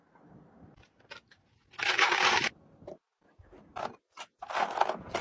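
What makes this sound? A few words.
ice cubes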